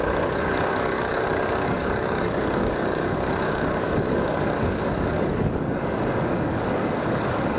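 Predator 212 single-cylinder engine of a small ATV running steadily while riding, with wind rushing over the microphone.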